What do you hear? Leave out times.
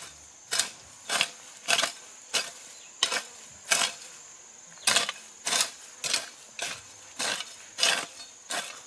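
A hoe's blade striking dry ground over and over.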